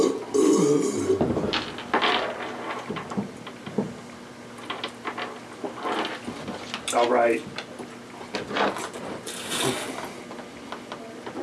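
A man belching, one low belch about a second long near the start, while men chug beer from 40-ounce glass bottles. Shorter, fainter belch- or grunt-like sounds follow later on.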